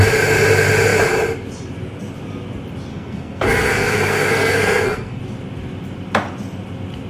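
Electric coffee grinder running twice, each time for about a second and a half, as it grinds coffee beans. A single sharp knock comes near the end.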